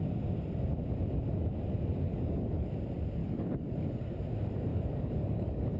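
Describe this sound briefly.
Loud, steady wind rushing over the microphone at downhill longboarding speed, mixed with the roll of longboard wheels on asphalt.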